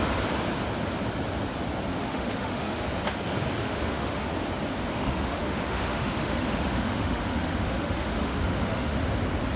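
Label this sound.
surf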